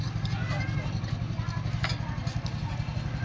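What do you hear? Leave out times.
A steady low mechanical hum with a fast pulse, with a few faint clicks.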